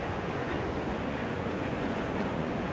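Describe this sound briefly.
Steady rush of sea surf washing on the beach, mixed with wind.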